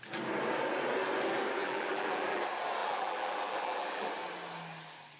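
A loud rushing hiss for about five seconds, then near the end a sudden, very loud blast from a handheld canned air horn, one strident tone held for about half a second.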